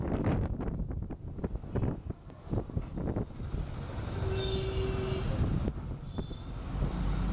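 Ride inside a moving bus with open windows: engine and road rumble with rattles and wind buffeting, and a steady tone lasting about a second midway through.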